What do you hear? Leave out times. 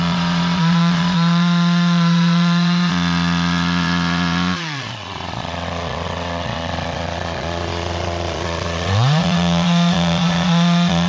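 Champion two-stroke chainsaw cutting a fallen log.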